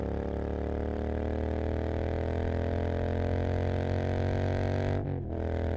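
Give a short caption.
Royal Enfield Continental GT 650's parallel-twin engine running through an Emgo cafe muffler with no dB killer, under way. After a few gear changes.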